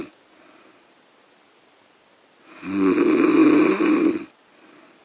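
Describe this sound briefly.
Snoring.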